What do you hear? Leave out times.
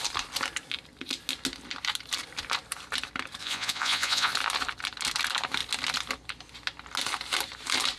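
Plastic vacuum-sealed food packaging crinkling and crackling as it is cut with a folding knife and pulled apart by hand.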